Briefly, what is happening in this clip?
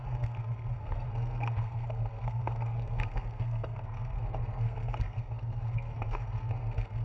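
Steady low rumble of a bicycle rolling over pavement, carried through the handlebars into a handlebar-mounted GoPro Hero 4 in its housing, with frequent small ticks and knocks from bumps in the path.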